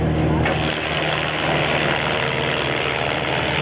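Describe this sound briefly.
Small electric chaff cutter running with a steady motor hum as green corn stalks are fed in and chopped into animal fodder.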